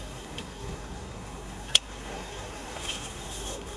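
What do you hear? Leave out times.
Dodge Challenger SRT8's 6.1-litre Hemi V8 idling with a steady hum.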